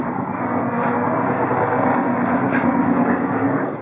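Sportfishing boat's engine running with a steady low hum over a constant rush of water and wind noise, dipping briefly about three and a half seconds in.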